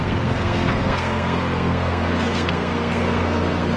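A small boat running across water: a steady low motor hum with the rush of water and some wind noise.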